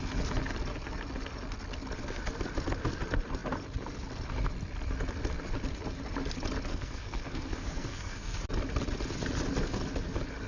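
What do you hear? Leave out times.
Mountain bike rolling along a dirt singletrack trail: a continuous rumble of knobby tyres on the ground with constant rattling and clicking from the bike.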